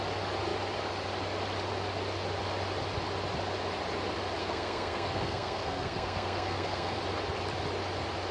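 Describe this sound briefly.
A shallow, rocky river rushing steadily over a riffle, a constant even roar of water.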